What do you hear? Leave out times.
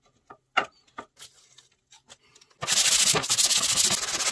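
A hardened baking-soda-and-super-glue joint in a plywood strip being sanded flush.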